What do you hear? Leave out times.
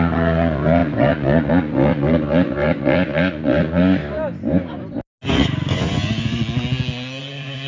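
Underbone motorcycle's small single-cylinder engine revving hard under load on a steep dirt hill climb, its pitch wavering up and down.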